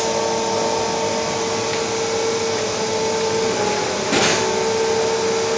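Takamaz X12 CNC lathe running: a steady mechanical hum with a faint whine, a click right at the start and a short knock about four seconds in.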